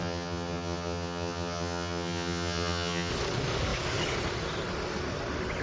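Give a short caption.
Steady rush of wind over the microphone and road traffic noise while riding along a busy city road in an open vehicle.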